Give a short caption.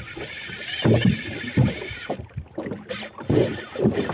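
Irregular knocks and water slaps on a small boat's hull, with wind.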